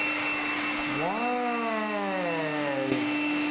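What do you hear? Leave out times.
Black & Decker lithium-ion cordless handheld vacuum (Dustbuster) running steadily with a high whine.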